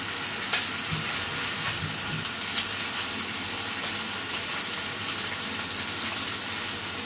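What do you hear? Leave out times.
Burger patties sizzling in a hot frying pan: a steady frying hiss that slowly grows louder.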